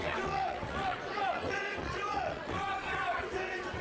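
Boxing spectators shouting and cheering, many voices overlapping with no single clear speaker.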